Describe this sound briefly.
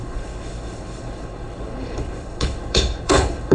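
Claw hammer tapping a plastic wall plug into a drilled hole in the wall.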